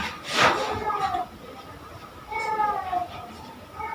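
A brief noise about half a second in, then a cat meowing faintly twice, each meow falling in pitch.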